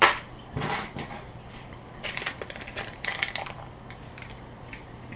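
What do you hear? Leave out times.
Clear plastic packaging crinkling and rustling as it is handled and pulled open, with a few sharper clicks scattered through.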